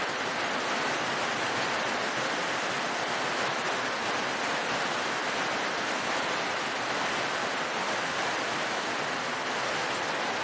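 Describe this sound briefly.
Steady rain falling: an even, unbroken hiss that does not change.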